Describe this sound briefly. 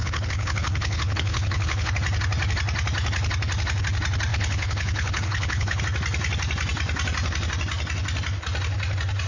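1979 Harley-Davidson FXS Low Rider's Shovelhead V-twin engine idling steadily, with no revving.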